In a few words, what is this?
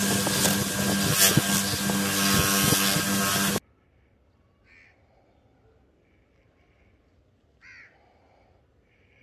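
bench grinder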